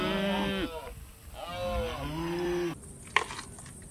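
Cows mooing: two long moos, the second starting about one and a half seconds in. A sharp click follows near the end.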